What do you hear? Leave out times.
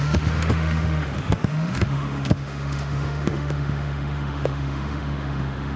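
Motorboat engine running steadily through flood water, with rushing wind and water noise and a few knocks.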